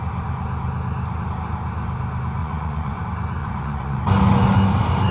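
M113 C&V tracked reconnaissance vehicle's engine running with a steady low hum. About four seconds in, the sound suddenly gets louder and a thin high whine joins it.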